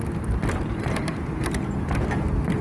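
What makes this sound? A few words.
footsteps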